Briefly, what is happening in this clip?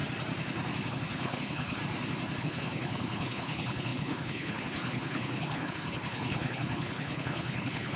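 Concrete mixer with a loading hopper running steadily, its engine holding an even speed while the drum turns.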